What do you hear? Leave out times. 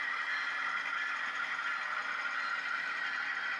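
Model train rolling past: a diesel locomotive and its cars running on the track with a steady mechanical running sound.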